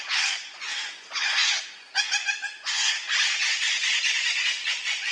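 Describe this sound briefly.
Animal calls in two separate clips.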